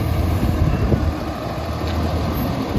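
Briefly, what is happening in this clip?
Rear-loader garbage truck's engine running under a steady series of short reversing-alarm beeps.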